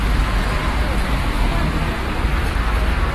Walking on abandoned railroad tracks, Currently pedestrian trails, Dogs barking, Bicycle Sound, People walking, Binaural recordings, Zoom H4n+ Soundman OKM II ( SoundMap2014016 -23)
Taitung County, Taiwan, 16 January